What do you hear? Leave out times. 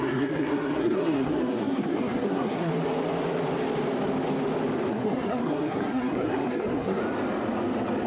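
A pack of winged sprint cars racing on a dirt oval, their V8 engines running loud and steady in a dense, overlapping drone, the pitch swelling and falling as cars pass through the turns.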